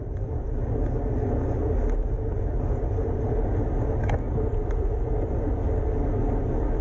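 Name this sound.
wind noise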